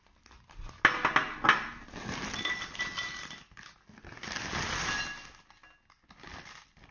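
Potato chips being tipped from a crinkly plastic bag into a bowl. Sharp clinks and rattles come about a second in as chips hit the bowl, then a longer rustling pour with the bag crinkling around five seconds in.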